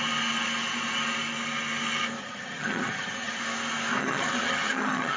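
Steam tank locomotive starting away, its exhaust beats beginning about two and a half seconds in as a few slow, separate chuffs over a steady hum and hiss.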